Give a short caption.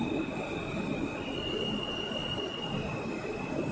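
New York City subway train running through a tunnel, heard from inside the car: a steady rumble of wheels on the track with a thin, high wheel squeal that steps slightly up and down in pitch a few times.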